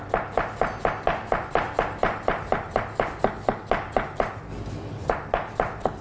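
Kitchen knife slicing an onion on a plastic cutting board: a steady run of chops, about four a second, then a short pause a little past halfway and a few more chops.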